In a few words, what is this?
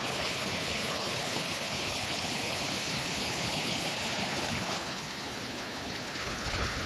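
stream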